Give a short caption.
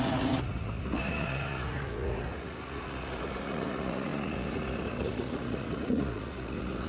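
Two-stroke dirt bike engine, a 2019 Yamaha YZ250, running as it is ridden along the road.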